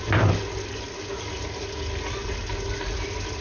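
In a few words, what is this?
baking tray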